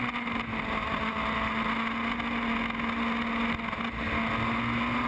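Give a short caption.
Onboard sound of a Formula BMW single-seater's engine, a 1.2-litre motorcycle-derived four-cylinder, running at high revs on the straight with heavy wind and road noise.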